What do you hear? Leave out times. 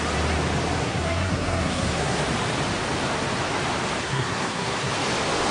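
Ocean surf.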